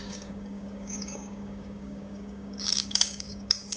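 Soldering iron unsoldering wire joints on a small circuit board: a few small sharp clicks and scrapes about three seconds in, over a steady low hum.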